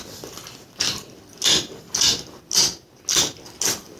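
Close-miked chewing of a chicken drumstick eaten by hand: short, sharp mouth sounds about twice a second.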